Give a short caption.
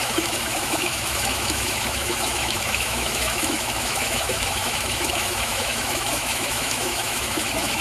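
Water trickling and splashing steadily into a koi pond.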